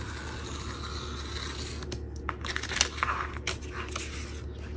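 A craft knife drawn along a metal straight edge, slicing through a sheet of canvas with a faint scratchy hiss. About two seconds in come a few sharp clicks and crackles as the cut edge is freed and the canvas is lifted and handled.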